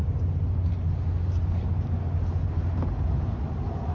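A steady low rumble with an even background haze, with a few faint knocks scattered through it.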